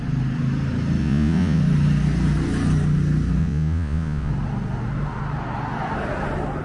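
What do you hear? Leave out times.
A passing car on a city street.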